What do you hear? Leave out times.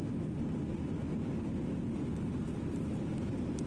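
Cabin noise of an Airbus A320-232 in flight: a steady low rumble of its IAE V2500 engines and the airflow past the fuselage, with a few faint clicks.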